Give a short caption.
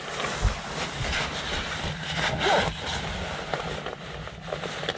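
Rustling and scraping of a padded jacket and seat fabric as someone shifts about in a car seat, with a few sharp knocks and bumps.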